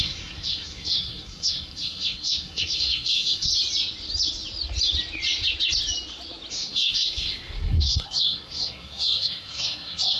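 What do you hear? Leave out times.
Small birds chirping rapidly and continuously.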